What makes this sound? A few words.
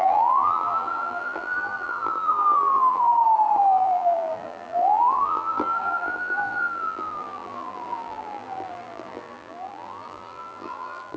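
siren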